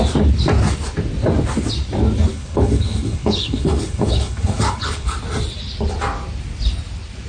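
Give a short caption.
A microfiber towel being wiped over a painted car fender panel to take isopropyl alcohol off the freshly polished paint. It makes soft, irregular rubbing and handling noises with scattered small knocks over a steady low rumble.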